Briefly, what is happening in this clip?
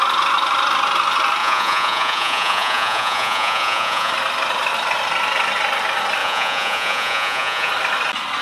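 Model diesel locomotive running on a model railway layout.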